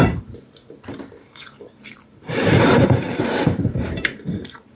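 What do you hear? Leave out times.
Close-up chewing and mouth sounds of someone eating rice and fish, with small clicks of a metal spoon in a ceramic bowl.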